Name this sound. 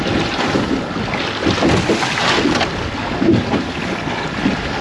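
boat hull waves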